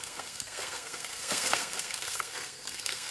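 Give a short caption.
Fan palm leaves rustling and crinkling as they are handled and laid over a bamboo roof frame, in irregular rustles with a few sharper cracks.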